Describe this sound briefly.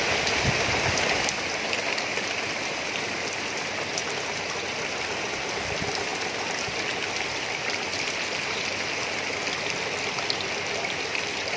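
Heavy rain falling steadily on leafy plants and a thatched roof, a dense, even hiss.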